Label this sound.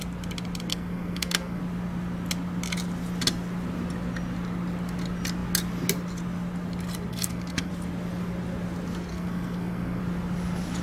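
mouse casing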